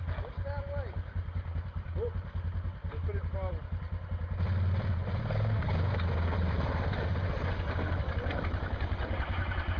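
ATV engine idling with a steady low pulse, then running louder under throttle from about halfway through as the quad is driven down off a rock ledge.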